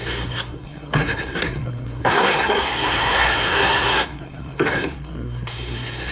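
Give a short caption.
Electric potter's wheel running with a steady hum while a hand tool is worked against the base of a freshly thrown clay pot.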